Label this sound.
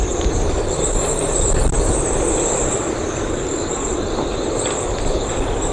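wind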